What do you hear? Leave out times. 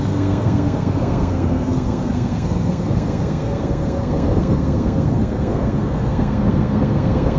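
Motorcycle engine running under way, its pitch rising and falling as the rider works the throttle and gears, over steady wind and road noise.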